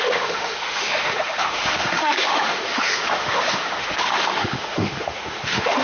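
Sea water slapping and splashing against the hull of a small boat, in uneven irregular splashes.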